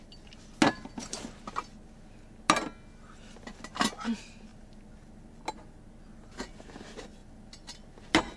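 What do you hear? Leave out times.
Camping gear being handled on a small table.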